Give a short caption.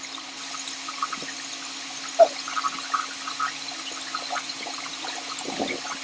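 Close mouth sounds of eating lansones, wet chewing and slurping of the juicy fruit.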